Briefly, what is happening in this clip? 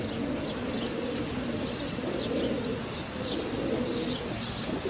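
A large crowd of racing pigeons crated in a transporter truck, cooing together in a continuous low murmur, with many short high chirps scattered over it.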